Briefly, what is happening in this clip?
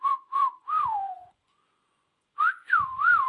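Indian ringneck parakeet whistling in short warbling phrases, each a run of quick rising-and-falling notes that ends in a downward slide, with gaps between phrases.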